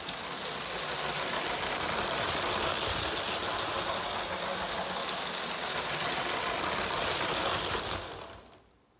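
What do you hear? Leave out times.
Motorised LEGO train running on plastic LEGO track: a motor whirring and wheels clattering over the track joints.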